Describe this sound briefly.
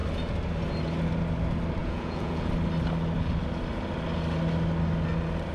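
1982 John Deere 4040's 5.9-litre six-cylinder diesel engine running steadily under load, pulling a four-furrow reversible plough.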